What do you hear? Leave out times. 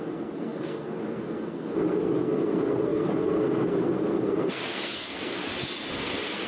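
Shop machinery running steadily: a gas forge burning and a metal-cutting bandsaw cutting steel hammer stock.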